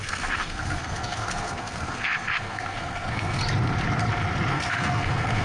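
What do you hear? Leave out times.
Bicycle rolling along concrete sidewalk and asphalt, the bike-mounted camera rattling over the rough surface, with sharp knocks as the wheels hit bumps and edges.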